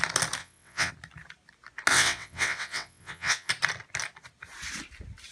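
Poker chips clicking against each other as a hand handles a small stack on a felt table: irregular clusters of sharp clicks, with a brief rustle about four and a half seconds in.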